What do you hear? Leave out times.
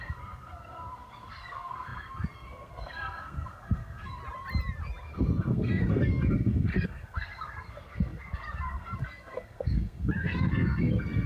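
A large flock of gulls calling constantly, many overlapping squawks, as the flock lifts off and circles.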